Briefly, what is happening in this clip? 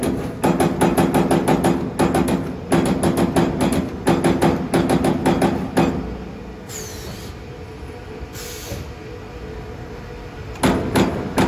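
CNC electric servo turret punch press punching sheet metal.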